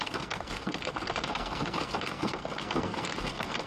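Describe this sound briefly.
Rain and hail pelting the vehicle's roof and windshield: a dense, steady patter of countless small hits.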